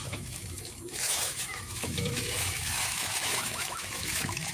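Thin clear plastic bag crinkling as it is handled and filled with cooking oil, a dense rustling that sets in about a second in and runs until near the end.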